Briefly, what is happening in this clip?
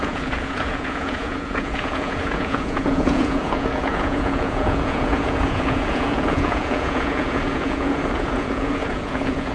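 A steady engine-like hum with wind noise on the microphone.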